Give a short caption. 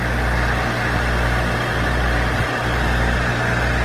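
Aquarium pump humming steadily with a slow, even throb, over a faint hiss of bubbling water.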